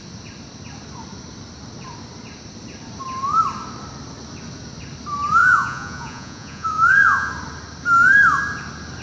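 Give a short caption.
Asian koel calling.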